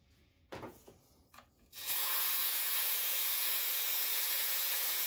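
Compressed-air blow gun on a shop airline, regulated down to 10–15 PSI, hissing steadily from about one and a half seconds in as it blows dust out of a projector's cooling fan. A knock and a couple of small clicks come just before the blast.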